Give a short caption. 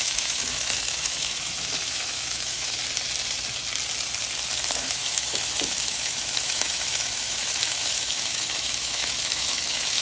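Asparagus, carrots and onion sautéing in oil in a wok: a steady sizzling hiss with fine crackle, and a couple of faint light ticks.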